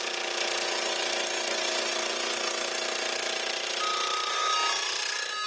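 Disc gear cutter on a milling spindle running and cutting teeth in a change-gear blank: a steady whine with cutting noise over it. Near the end the cutting noise drops away and a few clear tones step up and down in pitch.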